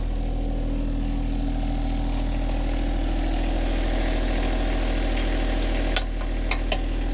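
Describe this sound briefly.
John Deere 1025R compact tractor's three-cylinder diesel idling steadily.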